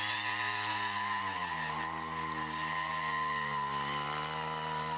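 Stunt motorcycle engine held at high, steady revs with a sustained high tyre squeal, the revs easing slightly about one and a half seconds in.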